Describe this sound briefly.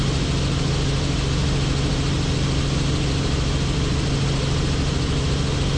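Helicopter in flight: a loud, steady drone, a strong low hum under an even hiss of engine, rotor and air noise.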